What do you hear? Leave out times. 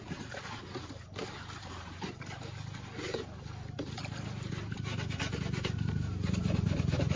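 Water sloshing as a small plastic bottle is worked in a basin of muddy water, under a low rumble.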